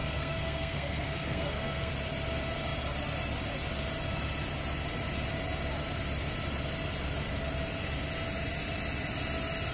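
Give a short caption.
Fire engine's engine running steadily to drive its pump, with a hose spraying disinfectant mist: a continuous low hum under an even hiss.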